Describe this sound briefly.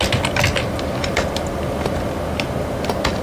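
Typing on a computer keyboard: sharp keystrokes in irregular bursts.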